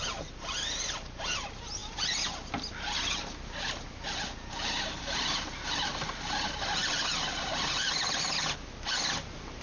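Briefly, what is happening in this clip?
Axial SCX10 RC rock crawler's electric motor and gear drive whining in repeated short bursts that rise and fall in pitch as the throttle is worked over loose bricks.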